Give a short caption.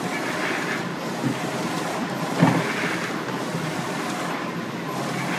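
Direct-to-garment textile printer running, printing onto a T-shirt.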